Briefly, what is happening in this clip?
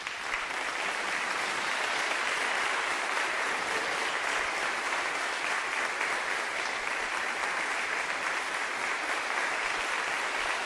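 Audience applauding.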